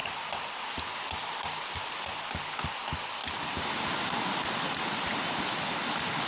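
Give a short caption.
Steady hiss of a running stream.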